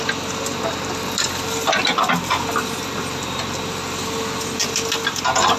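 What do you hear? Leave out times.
JCB 3DX backhoe loader's diesel engine running steadily under load, with a steady whine that comes and goes, while the backhoe bucket pushes through thorny scrub.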